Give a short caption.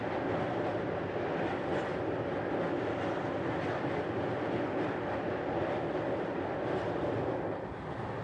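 Gatiman Express passenger coaches running at speed over a steel truss bridge, heard at an open coach door: a steady noise of wheels on rails with air rushing past.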